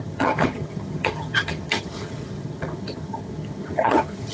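Plastic housing of a Singer Confidence Quilter sewing machine knocking and scraping on a wooden tabletop as it is handled and tipped onto its back: a series of light knocks, loudest a little after three and a half seconds in.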